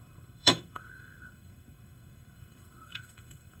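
A single sharp click about a second in, then quiet with a few faint ticks and a brief faint high tone.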